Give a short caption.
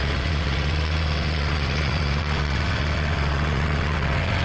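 John Deere 420 garden tractor's two-cylinder Onan engine running steadily, getting louder as the tractor drives up close.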